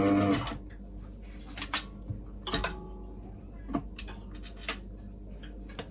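Tilt-head stand mixer's motor running with a steady hum, then stopping under half a second in as it is switched off. A series of sharp metallic clicks and clunks follows as the head's lock is released and the head is tilted up off the dough hook.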